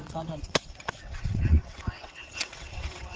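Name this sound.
voices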